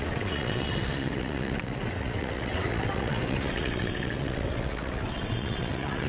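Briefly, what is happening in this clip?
Busy city street traffic.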